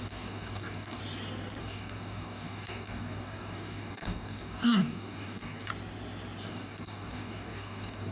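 Small clicks and taps of a precision screwdriver and a tiny screw against an iPhone's metal frame as the screw is worked into place, with a sharper click about four seconds in. Right after it comes a short voice sound falling in pitch, the loudest thing heard, over a steady low hum.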